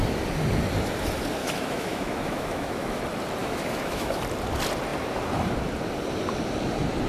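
Shallow ocean surf washing and swirling around a long-handled sand scoop as it digs into the water, with a couple of faint clicks, one about one and a half seconds in and one about halfway.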